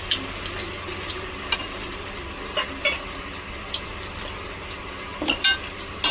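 A spoon clicking and scraping against a pan over a faint steady sizzle of hot oil, as fried onions and nuts are lifted out onto a plate.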